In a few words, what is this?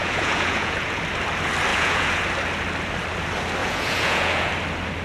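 waves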